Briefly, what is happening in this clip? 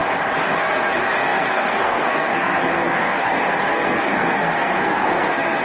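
A Czech Railways rapid train running at speed, heard from the rear of its last coach: a loud, steady rush of wheels on rail.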